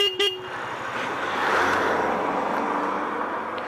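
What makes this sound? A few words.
motorcycle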